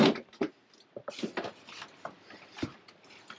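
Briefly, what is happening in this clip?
Knocks and clatter of handheld work.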